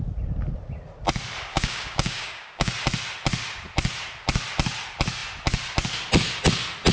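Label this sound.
gunshot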